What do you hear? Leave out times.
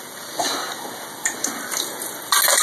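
Water splashing and dripping in a bathtub.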